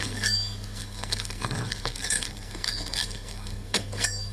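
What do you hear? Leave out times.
Irregular clinks, taps and crinkling from kitchen utensils and ingredients being handled during food preparation, over a steady low hum.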